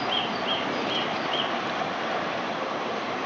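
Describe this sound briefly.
Steady rushing of a nearby river.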